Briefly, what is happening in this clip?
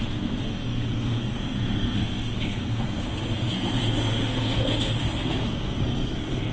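Steady low drone of a vessel's engines with an even wash of noise over it.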